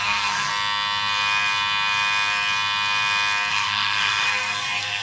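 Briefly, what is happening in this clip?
Electric hair clippers running with a steady buzzing whine.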